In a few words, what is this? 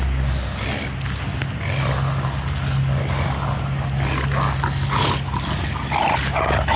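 dog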